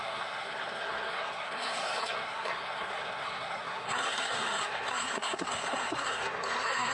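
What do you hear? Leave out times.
Wood lathe turning: a chisel cutting into a spinning blank of pale and reddish wood, a steady scraping hiss of shavings coming off.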